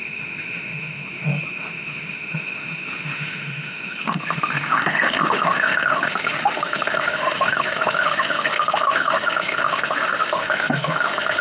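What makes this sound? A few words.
aquarium water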